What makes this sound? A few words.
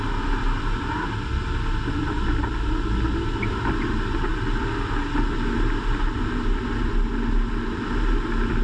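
truck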